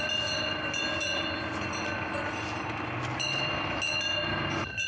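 Cowbells on a herd of cows walking past: many bells ringing and clanking together in a continuous jangle, with repeated sharp strikes. The jangle thins out abruptly near the end.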